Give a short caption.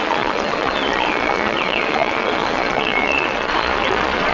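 Steady rush of a stream's running water.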